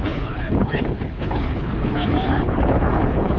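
Wind buffeting the microphone on a rowing surf boat at sea, over the rush and splash of water along the hull, with faint voices shouting in the background.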